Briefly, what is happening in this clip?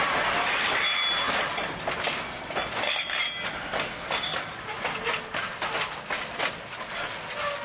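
Steel wheels of slow-rolling railcars, a heavy-duty multi-axle flatcar and a caboose, clanking over the rail and squealing in short high-pitched bursts as they pass.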